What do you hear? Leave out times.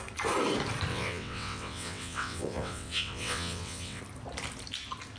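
Noodles being slurped.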